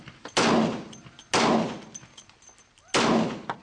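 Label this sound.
pistol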